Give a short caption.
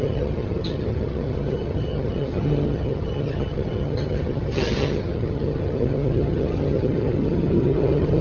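Cabin sound of a New Flyer XD40 city bus with a Cummins L9 diesel and Allison automatic transmission.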